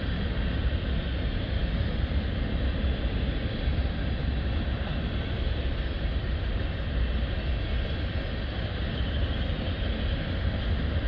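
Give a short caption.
Covered hopper cars of a long freight train rolling past: a steady, unbroken rumble of steel wheels on rail, heaviest in the low end.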